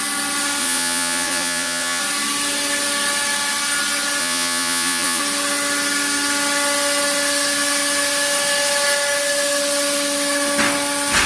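Automatic-loading ATC CNC wood router running: a steady whine of several tones over a constant hiss, with two short knocks near the end.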